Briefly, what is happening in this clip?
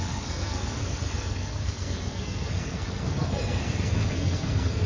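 CSX intermodal freight train's double-stack container well cars rolling past, a steady rumble of steel wheels on the rails.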